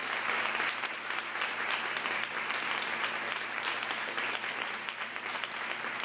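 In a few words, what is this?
audience applause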